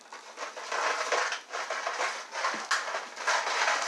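Irregular crinkling, knocking and scraping of a plastic water bottle with dry dog kibble inside as a raccoon handles it on a hard floor, with a sharper click about three seconds in.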